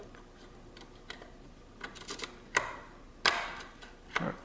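Scattered small clicks and taps of a camera lens's metal rear mounting plate being worked back and forth by hand against the lens body while it is aligned with the aperture coupling. Three louder clicks come in the second half.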